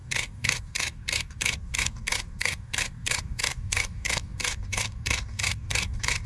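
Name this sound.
camera shutter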